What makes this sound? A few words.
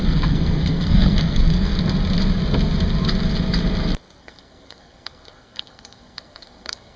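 outdoor noise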